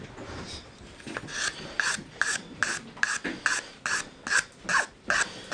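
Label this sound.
file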